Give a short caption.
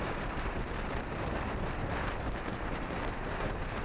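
Steady, loud wind rush buffeting the microphone while riding a Vespa GTS scooter in traffic, with road and engine noise underneath.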